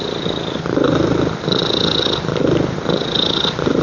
Sound effects > Animals
Cat Purring
A cat is purring happily after dinner
cat, pet, purring, kitty, kitten, purr, pets, cats